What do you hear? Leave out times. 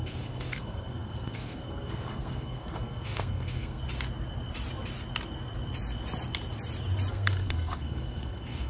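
Insects chirping in a fast, steady pulsing rhythm, with a low rumble underneath.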